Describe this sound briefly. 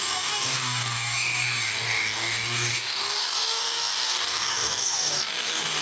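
Angle grinder with a cut-off disc cutting through the top of a blue plastic 200 litre drum, the motor's pitch rising and falling repeatedly as the load on the disc changes.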